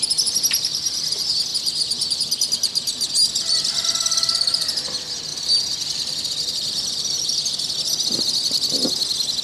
Fès El Bali, Fès, Maroc - Swallows of Fes
Hundreds of swallows nest in the ancient walls of the Medina
They wake you up at dawn
Recorded on a rooftop, with a Zoom H2